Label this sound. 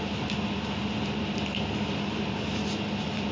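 plastic sachet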